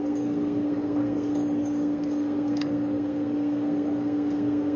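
A steady hum with one held tone, with a few faint soft clicks in the first three seconds as a silicone spoon moves food around in a pan.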